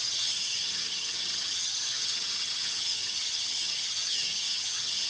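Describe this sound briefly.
Angle grinder with a thin cut-off wheel cutting through a Schlage B60 deadbolt latch bolt held in a vise: a steady, high grinding hiss of the wheel in the metal over the motor's low hum.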